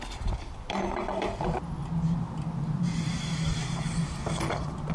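BMX bike riding on concrete skatepark ramps: a sharp clatter of the bike about a second in, then its tyres rolling with a steady low hum, and a couple more knocks near the end.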